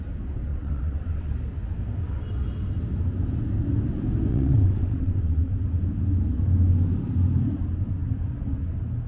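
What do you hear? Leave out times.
Street traffic in a city: a steady low rumble.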